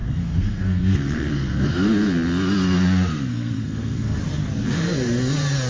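Two-stroke dirt bike engines running, with a rev that climbs in pitch about two seconds in and drops off sharply a second later, then a second rev near the end.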